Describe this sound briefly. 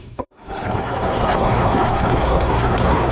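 Chana dal and jaggery syrup bubbling and sizzling steadily as it boils in a pan, thickening as it cooks down.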